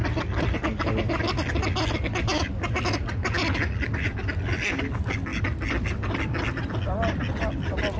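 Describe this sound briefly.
Mallard ducks quacking now and then over a steady low rumble, with people's voices in the background.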